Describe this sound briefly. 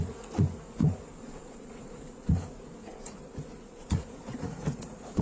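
Honeybees buzzing steadily while the hive parts they cling to are knocked again and again to shake the bees down into the hive. The knocks come irregularly.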